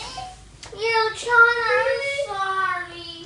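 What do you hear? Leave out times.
A young child's voice singing without words in long, wavering high notes.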